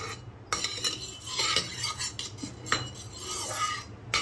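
Perforated steel skimmer scraping and clinking against the inside of a kadai, stirring a thin layer of oil in short, irregular strokes.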